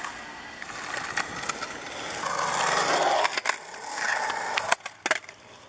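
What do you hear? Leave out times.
Skateboard wheels rolling on a concrete skate-park surface.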